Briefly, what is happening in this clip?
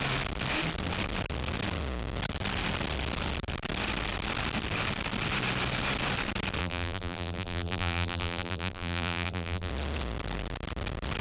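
Dirt bike engine revving up and falling back again and again as the bike is ridden over a motocross track's jumps, heard from a camera on the moving bike, with heavy wind buffeting on the microphone.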